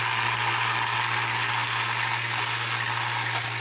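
Laser-cut plywood vibration coin sorter running: a steady low buzz from the vibrating machine, with coins rattling and clicking on the wooden tray and rail.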